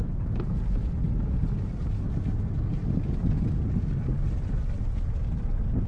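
Wind buffeting the microphone: a steady, fluttering low rumble with a thinner hiss above it.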